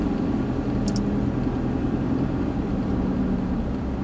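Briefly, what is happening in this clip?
Steady engine and road rumble inside the cabin of a moving vehicle, with a few brief clicks.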